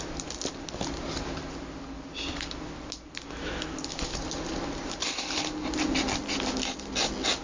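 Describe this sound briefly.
Pocket knife cutting and scraping through the shiny yellow tape wrapped around a small cardboard box, with the tape and plastic crinkling and tearing in a dense, irregular crackle as the box is turned in the hands.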